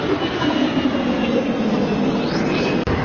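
Loud, steady engine and traffic noise from vehicles on a busy multi-lane road below an overpass.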